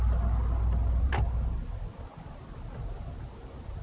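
Rear disc brake caliper being pushed back into place over the pads, with a single sharp metal click about one and a half seconds in. A low rumble runs underneath and fades out about two seconds in.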